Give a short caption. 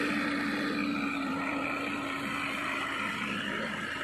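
Sonalika DI 60 tractor's diesel engine running steadily under load while working a rotavator through flooded paddy mud.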